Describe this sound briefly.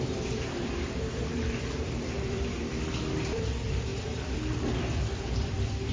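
Water running and splashing steadily down an indoor artificial rock waterfall into a shallow pool.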